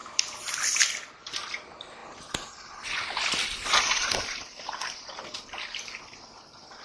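Shallow muddy water splashing and sloshing as a child wades and gropes through it by hand, moving a metal pot through the water. It comes in uneven bursts, the longest and loudest about halfway through.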